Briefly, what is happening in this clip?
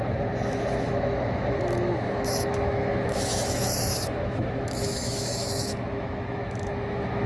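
Spinning reel being wound against a fish on a hard-bent rod, its gears clicking and rubbing.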